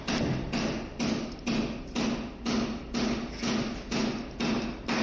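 Steady, evenly paced hammer blows, about two a second.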